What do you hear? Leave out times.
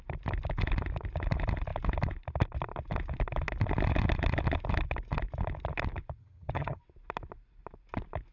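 Mountain bike clattering and rattling as it rides down a flight of trail steps, each step a jolt through the bike and its mounted camera.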